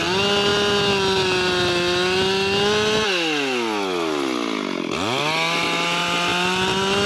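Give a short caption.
Stihl two-stroke chainsaw cutting a mahogany log: it revs up to full throttle and holds a high, steady whine through three cuts, with brief dips as the chain bites. It drops back toward idle between cuts.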